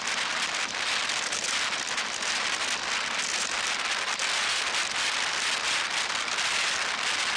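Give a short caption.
Steady rushing, crackly noise of a road bike moving at speed: wind over the handlebar-mounted camera and tyres rolling on asphalt.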